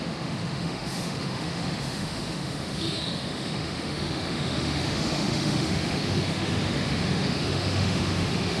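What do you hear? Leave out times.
Street traffic on a wet road: motorbikes and cars passing steadily, with tyre hiss.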